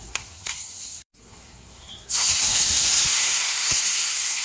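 Hot oil in an aluminium kadhai sizzling loudly as an ingredient goes into it: a steady hissing that starts suddenly about halfway through and stops abruptly near the end. Before it, a few light clicks over a low hum.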